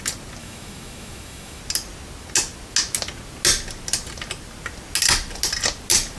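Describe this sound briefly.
Irregular light metallic clicks and ticks of an offset diamond lock pick and tension wrench working the pin stack of an Arrow six-pin rim cylinder, with a few sharper clicks scattered through.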